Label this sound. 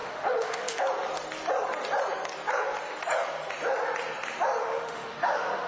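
dog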